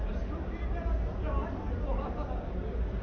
Centrum Kreuzberg, Berlin, Deutschland - May 1st night ambience, party people and police
party people and police playing cat & mouse at Zentrum Kreuzberg
the usual small riots at this day. Nothing much happens.
(Tascam IXJ2, Primo EM172)
1 May, 23:30